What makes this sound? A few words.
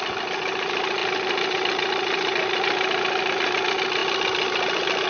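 outboard motor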